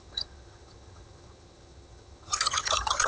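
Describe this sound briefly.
Typing on a computer keyboard.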